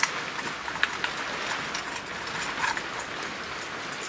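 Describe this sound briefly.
Small metal clamp parts, a screw and a nut being handled and fitted on an MDF spoilboard, giving irregular sharp clicks and taps over a steady background hiss.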